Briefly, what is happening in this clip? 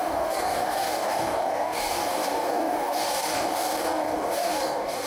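Kawasaki–CRRC Sifang C151B metro train running between stations, heard from inside the passenger car.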